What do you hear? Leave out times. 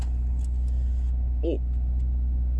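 VW Lupo 1.4 16V petrol engine idling steadily, heard from inside the cabin as a constant low rumble; it is running smoothly.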